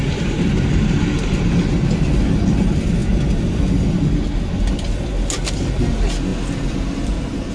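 Interior noise of a moving Iveco public-transport vehicle: a steady low rumble from the running gear and motor, a little louder in the first half. A few sharp clicks or rattles come about five and a half seconds in.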